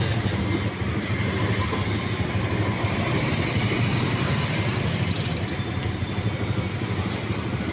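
Steady low rumble of road traffic and a running vehicle engine, with no distinct events standing out.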